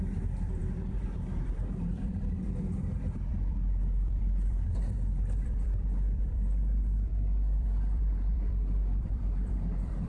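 City bus driving, heard from inside the passenger cabin: a steady low engine and road rumble, swelling a little about three and a half seconds in and easing off near the end.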